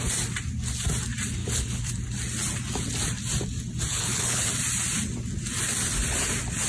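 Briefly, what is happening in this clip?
Dry fallen leaves rustling and crunching on a trampoline mat as a boy lies in them making a leaf angel.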